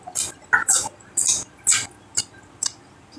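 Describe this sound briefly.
Close-miked chewing of fresh watercress eaten by hand.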